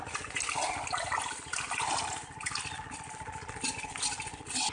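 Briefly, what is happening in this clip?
Hands splashing and sloshing in shallow muddy water, with many scattered short splashes.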